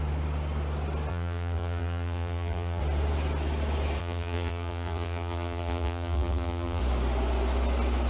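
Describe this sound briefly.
A vehicle engine running steadily at a low pitch.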